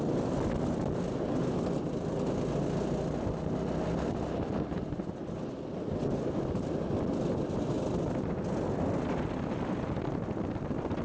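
Racing kart engine running under load, heard onboard and mixed with heavy wind noise on the camera microphone; it eases off briefly about six seconds in, then picks up again.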